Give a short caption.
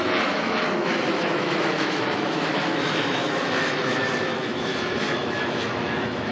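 Boeing 737-800's twin CFM56-7B turbofans at takeoff thrust as the jet climbs out: a loud, steady jet engine noise with whining tones that drift slightly lower in pitch.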